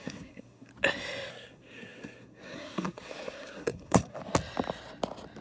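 Phone being handled and set in place inside a car: a short rustle about half a second in, then a few sharp knocks and clicks, the loudest about three and a half seconds in.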